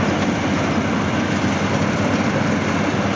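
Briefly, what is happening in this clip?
Eurotec WD 102PRO rice combine harvester running steadily while it cuts a standing rice crop: a low engine hum under the even noise of the cutting and threshing machinery.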